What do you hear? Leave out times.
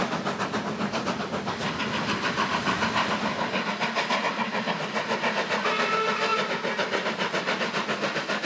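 Narrow-gauge steam train running past with rapid, steady exhaust beats and the clatter of the train on the rails.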